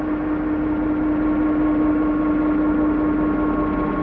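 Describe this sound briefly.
Large-scale radio-controlled Boeing CH-47 Chinook tandem-rotor model helicopter flying.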